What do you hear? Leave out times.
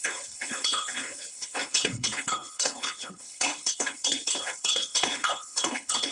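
Metal slotted spatula scraping and clinking against a steel pan in rapid irregular strokes as garlic cloves are stirred in hot oil, over a faint sizzle.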